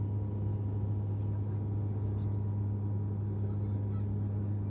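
An engine running at a steady speed: a loud, continuous low hum with fainter higher tones above it that does not change.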